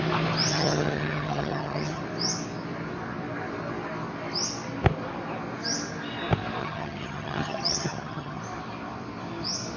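A bird repeating a short, high chirp about once a second over faint outdoor background noise, with two sharp clicks near the middle.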